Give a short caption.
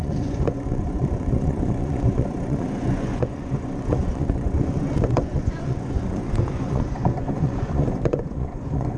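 Riding noise picked up by a bicycle-mounted camera: a steady low rumble of wind over the microphone and tyres on concrete sidewalk, with scattered clicks and rattles from the bike.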